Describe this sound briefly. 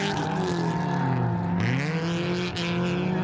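Drift car's engine revving hard and falling off again and again as it slides around the course, with tyres squealing and skidding on the asphalt.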